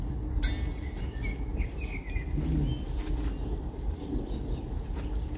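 Laundry being shaken out and hung on a clothes drying rack: a few soft flaps and rustles of cloth, with a sharper click about half a second in. Short bird chirps and a low steady rumble of outdoor background sit underneath.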